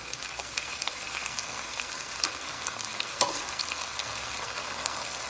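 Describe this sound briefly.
Peas frying in butter in a pan, a steady sizzle, as cooked rice is spooned in on top.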